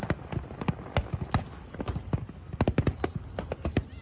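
Large aerial fireworks display: shells bursting in a rapid, uneven run of sharp bangs, several a second.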